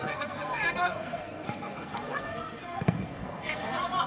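Voices calling out across a football pitch, with one sharp thump of the ball about three seconds in.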